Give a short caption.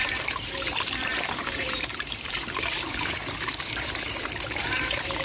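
Tap water running in a thin stream and splashing over a toy vehicle held under it and into a plastic basket, with scattered small clicks throughout.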